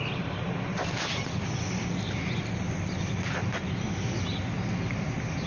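Outdoor ambience with a steady low rumble, a sharp click about a third of half a second in, and two brief rustles around one and a half and three and a half seconds in, with faint short high chirps now and then.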